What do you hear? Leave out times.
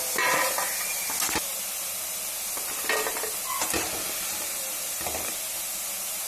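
Soya chunks frying in hot oil with a steady low sizzle, while a steel slotted spoon scrapes and clinks against the pan and a steel plate as the browned chunks are lifted out.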